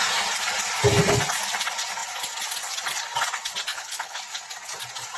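Raw chicken pieces sizzling and crackling in hot oil in a frying pan just after going in, the sizzle easing off gradually. A brief low sound about a second in.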